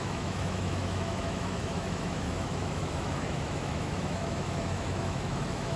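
Diesel railcar idling at the platform: a steady low engine hum under a wash of station noise. The sound drops out for an instant near the end.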